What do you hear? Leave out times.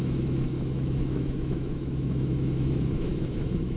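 A 1984 Honda Gold Wing Aspencade's flat-four engine runs at a steady road speed, heard from on the bike with wind and road noise.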